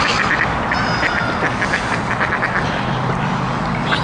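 Mallard ducks calling with many short, rapid quacks, a burst in the first second and another through the middle.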